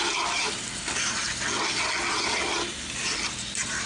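Ackee and saltfish with sautéed peppers and onions being stirred in a hot frying pan: the food sizzles and scrapes against the pan in repeated strokes, about one a second.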